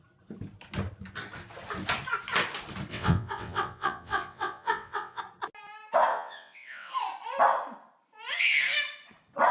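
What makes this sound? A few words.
dog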